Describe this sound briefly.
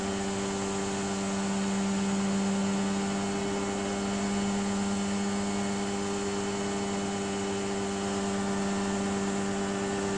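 Mosquito ultralight helicopter's engine and rotor running steadily in a hover, heard from the pilot's seat.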